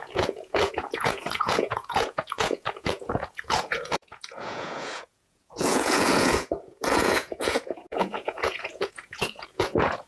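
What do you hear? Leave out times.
A person eating glass noodles and beef in soup: wet chewing and mouth clicks.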